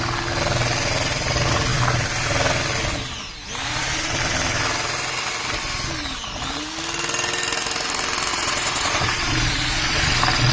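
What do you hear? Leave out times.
Electric hand mixer running with its beaters in cake batter.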